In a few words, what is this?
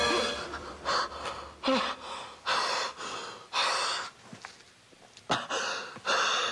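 breathing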